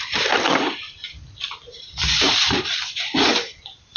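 Paper envelope being opened and handled, its paper rustling and crinkling in a few short bursts with quiet gaps between.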